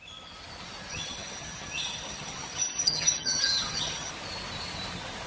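Birds calling over a steady outdoor hiss, fading in at the start: many short whistled chirps, with a brief burst of louder calls about two and a half seconds in.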